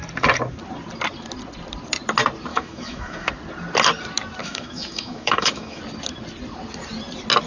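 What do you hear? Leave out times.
Small parts of a 1/18-scale Kawasaki Ninja H2R toy motorcycle model clicking and clinking irregularly as they are handled and pried apart by hand.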